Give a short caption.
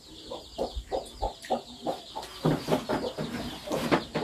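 Chickens clucking in a long run of short, evenly spaced clucks, over a fast high-pitched chirring. A low rumble.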